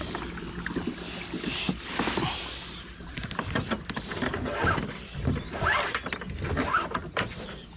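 Hobie pedal kayak under way on calm water: water swishing along the hull, with scattered knocks and creaks from the hull and pedal drive.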